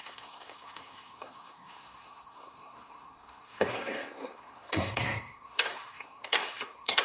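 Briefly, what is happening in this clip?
Thick fruit pulp poured into a metal pot of hot syrup, with a soft hiss.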